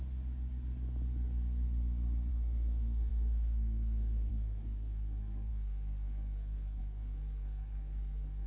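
2023 Chevrolet Corvette Stingray's 6.2-litre LT2 V8 idling in Park, heard from inside the cabin: a steady low idle that drops slightly in level about four and a half seconds in.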